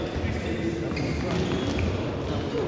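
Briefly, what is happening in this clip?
Indoor futsal play in an echoing sports hall: the ball being kicked and bouncing on the wooden floor, with children's voices shouting and calling over one another.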